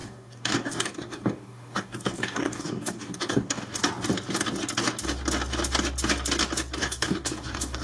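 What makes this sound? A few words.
handling parts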